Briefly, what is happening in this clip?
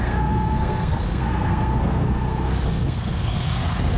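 Onboard sound of an indoor go-kart at racing speed: a steady low rumble, with a motor whine that rises and falls in pitch as the kart speeds up and slows through the corners.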